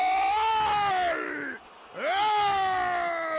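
Radio football commentator's long drawn-out cry of 'gol', sung out on one held vowel. A quick breath comes about one and a half seconds in, then a second long held cry whose pitch slowly sinks.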